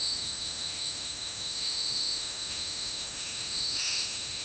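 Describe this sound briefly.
Night insect chorus: a steady high-pitched drone of insects.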